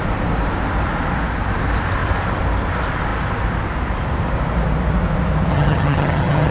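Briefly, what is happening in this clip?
Steady low rumble and hiss of background ambience, with a few faint high chirps scattered through it.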